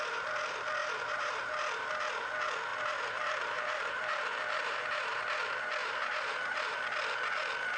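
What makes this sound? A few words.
pipe beveller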